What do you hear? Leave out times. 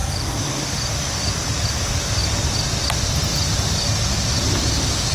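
Insects chirping in the woods.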